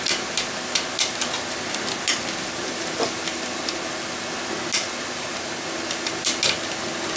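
Small, sharp metal clicks of a steel hook pick lifting the pins inside a small alarm key-switch pin-tumbler cylinder held under a tension wrench, about a dozen at irregular intervals, the loudest about two and four and a half seconds in.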